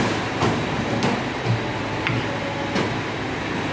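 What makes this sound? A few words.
pipe bending machine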